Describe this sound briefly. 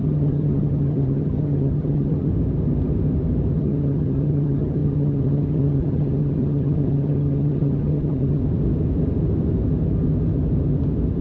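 Regional jet airliner heard from inside the cabin: a steady, loud low hum of the engines and airflow that holds even throughout.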